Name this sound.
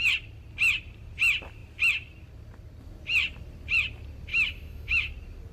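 bird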